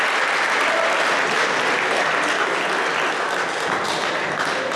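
Crowd applauding steadily, easing off slowly.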